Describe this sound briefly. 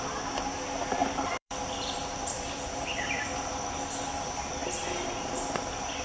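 Forest ambience.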